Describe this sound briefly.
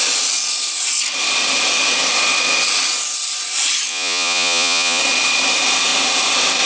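Bench grinder with a belt linisher attachment running with a steady whine.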